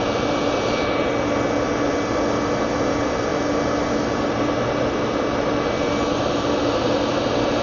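Heat gun running steadily, a fan-driven hiss with a faint high whine, blowing hot air onto a surface-mount chip to melt the solder on its legs so it can be lifted off.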